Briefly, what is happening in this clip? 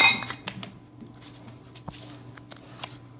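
Serving utensil clinking against a dish while shredded chicken is spooned out.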